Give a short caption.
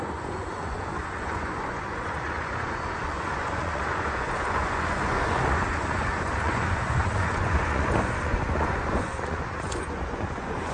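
Road traffic heard from a moving electric scooter: a steady rush of wind and road noise, with several louder rumbling swells as vehicles go by.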